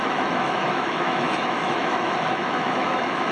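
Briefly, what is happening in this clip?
Steady cabin noise of a Boeing 737-800 in flight, heard inside the cabin: the even rush of airflow and the drone of its CFM56 turbofan engines, with a faint steady whine.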